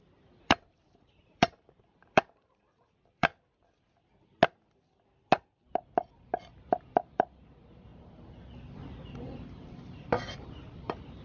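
Cleaver striking a wooden chopping board as peeled garlic cloves are chopped: single sharp knocks about a second apart, then a quicker run of six strokes around six to seven seconds in, and two more near the end.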